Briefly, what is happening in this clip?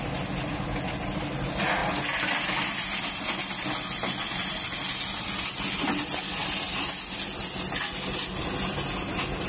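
Coal crusher running steadily with an engine under it: a continuous dense metallic rattle and hiss of coal being broken and thrown out.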